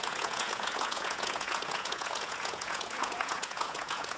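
Crowd of spectators applauding, many hands clapping at an even level.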